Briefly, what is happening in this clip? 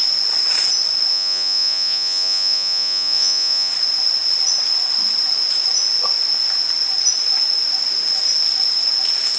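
Forest ambience of insects.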